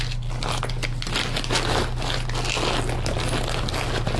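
Plastic zip-top bags inside a zippered fabric makeup pouch crinkling as the pouch is handled and squeezed, in irregular crackles, over a steady low hum.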